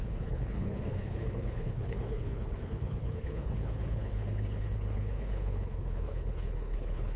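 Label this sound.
truck engine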